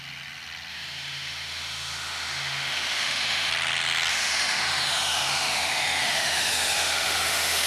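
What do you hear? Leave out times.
Single-engine light propeller plane taking off.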